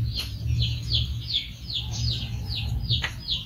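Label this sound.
rooster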